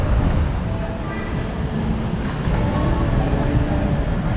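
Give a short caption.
Wind buffeting the microphone.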